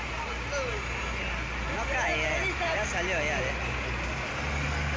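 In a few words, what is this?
diesel engine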